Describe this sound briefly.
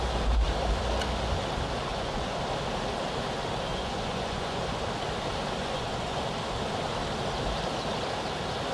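Steady rush of stream water pouring over a small spillway and riffling past.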